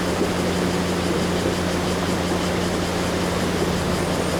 新福里, Guanshan Township - Cicadas and Stream
Cicadas sound, Traffic Sound, Stream, Very hot weather
Zoom H2n MS+ XY